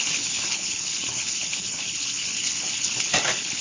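Chopped onions and curry leaves sizzling in hot oil with fennel seeds in a stainless steel kadai: a steady frying hiss as the tempering for a curry begins.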